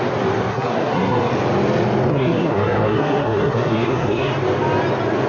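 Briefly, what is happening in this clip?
Several sport modified dirt-track race cars running at speed, their engines a loud, steady, overlapping drone as the field passes and races through the turns.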